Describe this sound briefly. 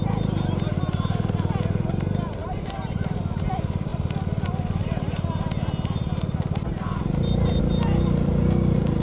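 A running bull's hooves clopping on a dirt road, over the steady running of motorcycle engines close behind, with men shouting at intervals.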